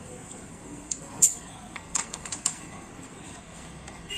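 Scattered light clicks and taps from a steel mounting bracket and the plastic housing of an LED slim par light being handled and fitted together, with one louder knock about one and a half seconds in.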